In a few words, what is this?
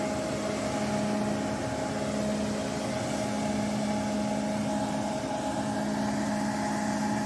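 grape harvester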